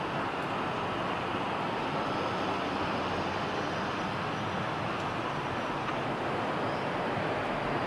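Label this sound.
ambient noise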